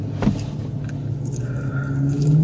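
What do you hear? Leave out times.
Someone eating a chicken wing.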